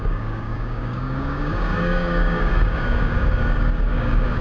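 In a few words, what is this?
snowmobile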